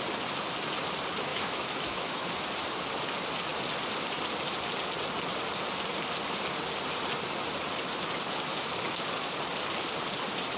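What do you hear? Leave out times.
Heavy rain falling steadily: a dense, even hiss of drops that does not change.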